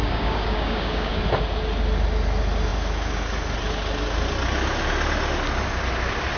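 Street traffic noise with a motor vehicle running close by, under a steady low rumble of wind on the microphone of a moving bicycle.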